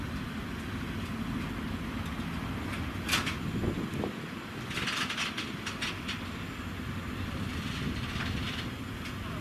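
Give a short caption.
SM42 diesel shunting locomotive running steadily at low speed while hauling a string of open coal wagons, with occasional clanks and knocks from the wagons and their couplings.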